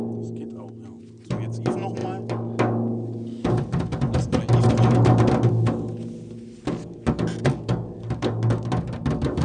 gotha, kjz big palais, projektraum "bild + ton" - lauschen beim trommelworkshop
trommelworkshop mit kindern im projektraum des medienprojektes "bild + ton"